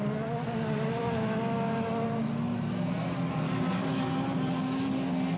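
Engines of several near-stock autocross cars racing on a dirt track, their notes overlapping over a haze of noise. One wavering engine note drops out about two seconds in, while a steadier lower note carries on.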